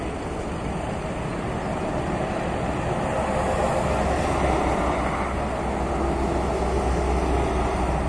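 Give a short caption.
Motorway traffic going past, its noise swelling and fading in waves as vehicles pass, over a low engine hum.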